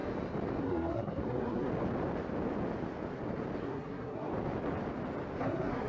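Wind rushing and buffeting over the camera microphone of a Kawasaki Concours 14 touring motorcycle moving at road speed, with muffled riding noise underneath.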